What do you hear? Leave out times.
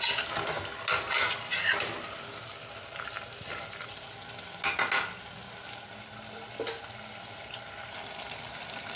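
Mutton curry frying in an open pressure cooker with a steady sizzle, while a spoon stirring it scrapes and clatters against the pot in short clusters.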